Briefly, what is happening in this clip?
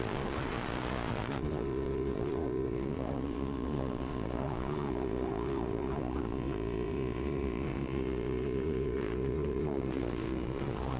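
Motorcycle engine running at a steady cruise with wind buffeting the microphone. Gusts of wind noise swell several times and briefly drown the engine note.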